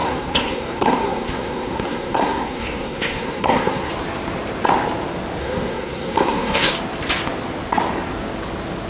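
Tennis ball struck back and forth by racquets in a baseline rally: about seven sharp hits, roughly one every second and a half, with fainter ball bounces and court sounds between them.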